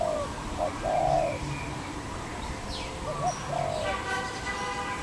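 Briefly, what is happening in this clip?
Spotted dove cooing.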